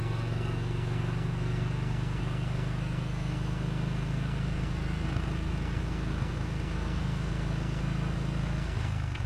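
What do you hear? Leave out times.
Motorcycle engine running on the move, heard from the bike itself over wind and road noise, with a few changes in engine pitch.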